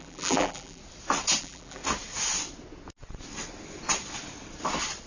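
Pieces of cut tomato being dropped and packed into a large glass jar: a few faint, short soft knocks and rustles at irregular spacing. The sound cuts out for an instant about halfway.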